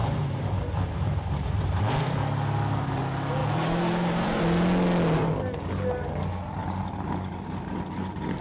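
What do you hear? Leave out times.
Off-road race truck engine running at low speed, with the throttle blipped so the revs rise and fall several times.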